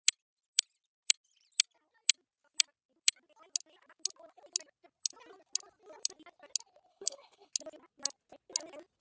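Clock ticking, sharp and even at about two ticks a second.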